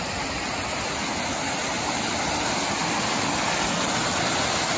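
Mountain stream rushing over boulders and small cascades: a steady rush of water that grows slightly louder.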